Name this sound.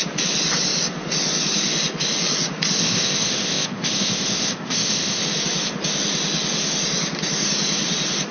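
spray can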